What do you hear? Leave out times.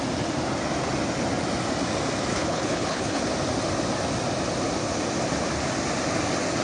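Muddy floodwater rushing over the rocky spillway of a reservoir in a steady loud roar of cascading water.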